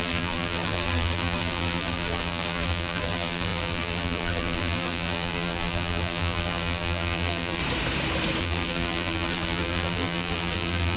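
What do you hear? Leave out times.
Water-wall fountain: water sheeting down a stone wall and splashing steadily into the pool below.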